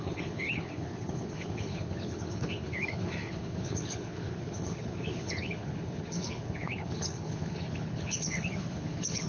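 Small birds chirping, many short high calls scattered over a steady low outdoor background noise, with a brief cluster of sharp knocks near the end.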